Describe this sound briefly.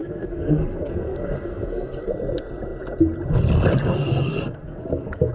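Scuba diver's regulator underwater, picked up through the camera housing.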